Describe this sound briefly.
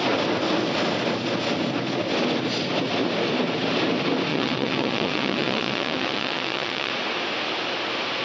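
Automatic car wash's high-pressure water jets spraying over the car, heard from inside the closed cabin as a steady rushing hiss.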